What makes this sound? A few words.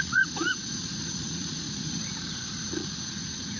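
monkey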